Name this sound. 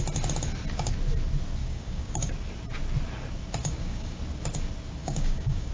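computer mouse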